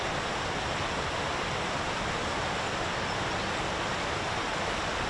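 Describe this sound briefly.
Steady, even outdoor background noise, a featureless hiss with no distinct calls or other events.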